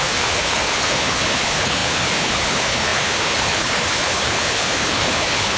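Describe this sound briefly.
Dry ice blaster's nozzle blasting dried chocolate off a filling line, a loud, steady rush of compressed air with a thin, very high whine on top. It starts abruptly just after the opening and keeps up without a break.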